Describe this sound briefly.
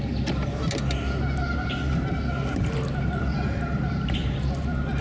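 Water sloshing and splashing beside a boat hull as a snapping turtle is wrestled at the surface.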